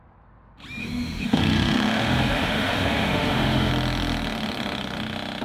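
Handheld power drill starting about half a second in, its pitch rising as it spins up, then running steadily under load for about four seconds into the wooden framing before stopping abruptly.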